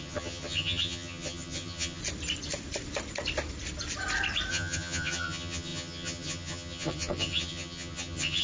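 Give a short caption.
Knife blade chopping and mincing garlic on a thick wooden chopping block, a run of quick knocks that comes thicker in places.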